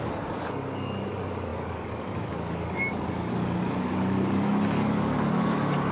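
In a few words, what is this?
vehicle engine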